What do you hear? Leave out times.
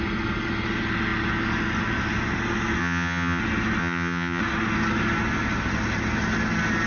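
John Deere 4450 tractor's six-cylinder diesel running steadily under load, pulling a forage harvester that chops hay into a wagon.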